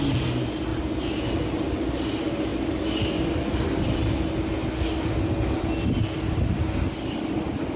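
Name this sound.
machine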